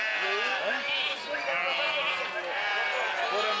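A flock of sheep bleating, with many calls overlapping one another throughout.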